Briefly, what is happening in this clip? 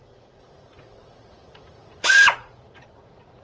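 Pneumatic air ratchet spinning out the 10 mm bolts that hold the radiator cooling fans: six runs of air hiss with a steady whine.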